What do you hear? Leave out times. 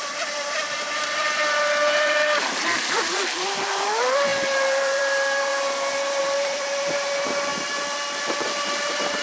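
3060kv water-cooled brushless inrunner motor of an RC speedboat, a high steady electric whine at full throttle, with the hiss of spray.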